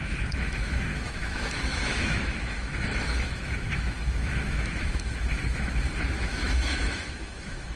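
Snowboard sliding over snow with a hiss that rises and falls, with wind rumbling on the microphone of the rider's camera.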